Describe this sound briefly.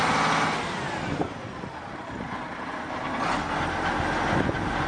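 1982 Case 4490 tractor's turbocharged six-cylinder diesel running as the tractor is driven slowly around the yard.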